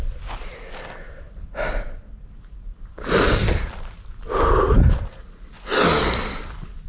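A person breathing heavily close to the microphone: separate loud breaths about every second and a half in the second half, with a weaker one near one and a half seconds in. A low thump about four and a half seconds in.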